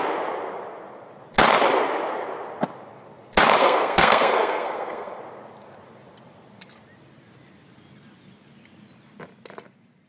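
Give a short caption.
Five pistol shots, each trailing off in a long echo: one shot.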